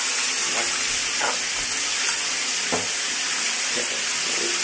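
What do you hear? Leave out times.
Tap water running steadily into a filling bathtub, an even rushing hiss, with a few faint short knocks and clicks on top.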